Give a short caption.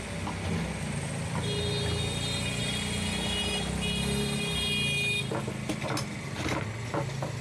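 A steady low engine-like rumble runs throughout.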